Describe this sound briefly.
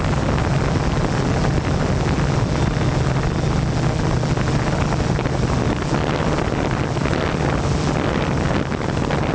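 Multirotor drone (DJI Inspire) in flight, its propellers and motors giving a constant low hum under a heavy rush of wind noise on the microphone.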